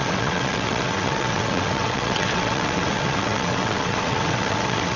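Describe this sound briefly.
Heavy crane machinery running steadily: a constant low engine drone with a steady high whine over it, unchanging throughout.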